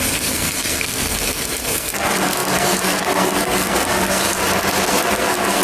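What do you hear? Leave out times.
Stick welding arc on steel, the coated electrode burning with a steady crackling sizzle.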